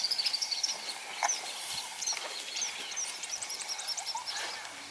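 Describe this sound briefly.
Many short, high chirping calls in quick succession.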